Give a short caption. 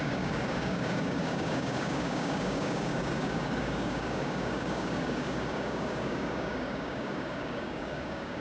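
City trams running on street track.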